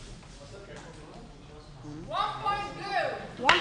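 A drawn-out shout rises and falls in pitch in the middle, then near the end one sharp, loud clack of a sword blow lands, with the hall's echo after it.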